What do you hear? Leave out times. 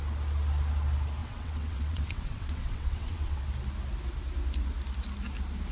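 Wooden double-pointed knitting needles clicking and tapping against each other now and then as stitches are cast off, over a low steady rumble.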